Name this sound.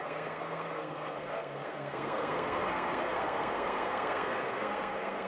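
bus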